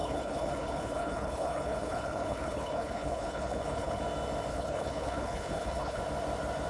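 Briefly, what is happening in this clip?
Canadian Pacific SD70ACu diesel-electric locomotive idling, a steady engine drone with several held tones over a low rumble.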